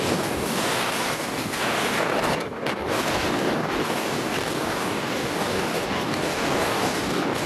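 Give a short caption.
Steady rush of wind and road noise from a car travelling at highway speed, with wind on the microphone.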